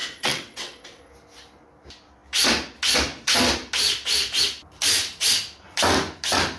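Makita cordless drill-driver driving screws into a wooden door frame, run in quick short bursts on the trigger, with a pause of about two seconds near the start.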